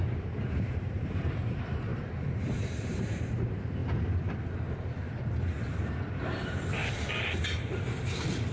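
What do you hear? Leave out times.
Intermodal freight train's container well cars rolling past: a steady low rumble of steel wheels on rail, with scattered clicks as wheels cross rail joints.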